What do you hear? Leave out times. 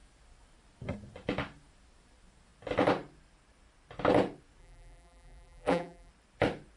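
Hands tapping and knocking on a hard tabletop.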